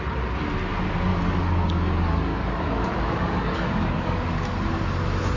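Steady rumble of road traffic, swelling a little about one and a half seconds in.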